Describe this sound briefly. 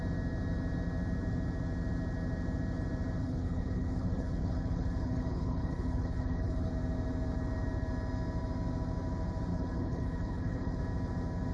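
Steady drone of a news helicopter heard on its raw aerial camera feed: an even low rumble with several constant tones above it, unchanging throughout.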